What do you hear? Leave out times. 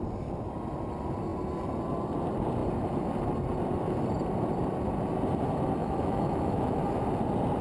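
Steady wind rush over the microphone and tyre rolling noise from a bicycle moving fast along a paved trail.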